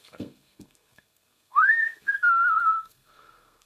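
A man whistling briefly, about two seconds in: a quick upward glide, then a wavering note that drifts slightly down and fades.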